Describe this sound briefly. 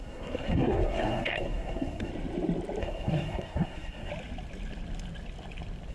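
Underwater gurgling and bubbling heard through a submerged camera.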